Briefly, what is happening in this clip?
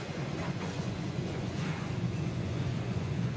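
Container wagons of a long freight train rolling past: steel wheels rumbling on the rails, swelling and fading as the wagons go by.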